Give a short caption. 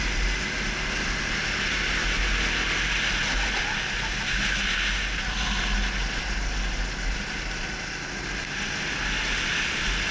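Go-kart engine running steadily, heard from an onboard camera, with gusty wind rumble on the microphone.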